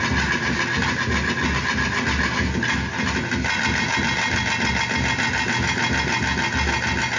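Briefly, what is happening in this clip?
Ritual drums beating a steady, driving rhythm, with a held high reed-pipe tone over them, as accompaniment to a Tulu daiva-kola dance.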